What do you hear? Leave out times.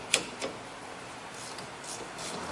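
Wrench working the 13 mm rear brake caliper mounting bracket bolts to break them loose: a series of sharp metallic clicks.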